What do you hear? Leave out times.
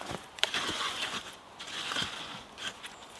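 Wood ash and charcoal being scraped and scooped up by hand in a fire pit.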